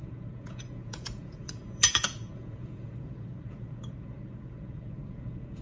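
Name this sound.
fork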